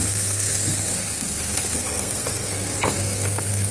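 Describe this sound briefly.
Food frying in hot oil on a cooking plate.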